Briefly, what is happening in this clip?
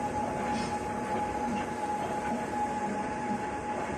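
Gear shaper running, its cutter stroking in and out as it cuts the internal spline teeth of a built-up cast-iron backhoe planetary ring gear. It makes a steady machine hum with a constant whine and a faint regular beat.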